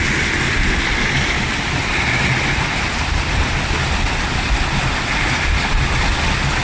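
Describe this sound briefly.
Shallow stream running over a gravel bed, a steady hiss of water, with an uneven low wind rumble on the microphone.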